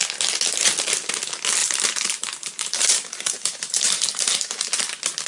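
Packaging crinkling and rustling as it is handled and opened by hand to unwrap a necklace, with many small irregular crackles and one loud burst about five seconds in.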